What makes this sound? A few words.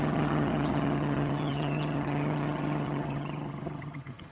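motorcycle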